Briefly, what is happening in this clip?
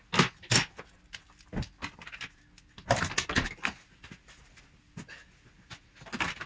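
Hand work in a car engine bay: scattered clicks, clunks and knocks of plastic housings and tools as the airbox is unclipped and lifted out and the battery area is cleared.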